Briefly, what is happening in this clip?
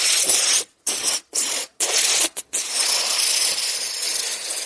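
A rough rubbing, scraping noise that stops and starts abruptly many times over, with a few short low thuds in between.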